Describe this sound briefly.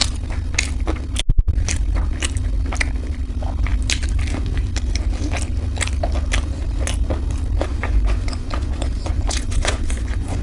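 Close-miked eating: bites and chewing of corn pizza, with irregular crunchy clicks and mouth sounds over a steady low hum.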